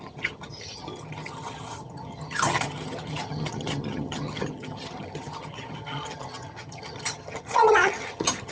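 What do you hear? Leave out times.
Close-up eating sounds of panipuri: crisp hollow shells cracking and crunching in the mouth, and the spiced water slurped, with several short squeaky sounds that fall in pitch.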